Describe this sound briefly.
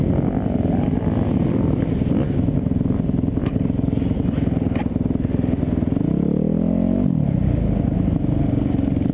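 Yamaha YZ250FX single-cylinder four-stroke enduro motorcycle being ridden hard.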